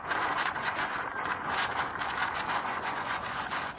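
Hurricane-force wind blowing hard over the microphone in gusts, buffeting it with loud, uneven wind noise.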